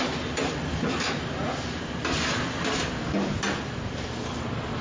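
Irregular sharp knocks and clatter of metal kitchen utensils on steel, about seven in all, over a steady low hum.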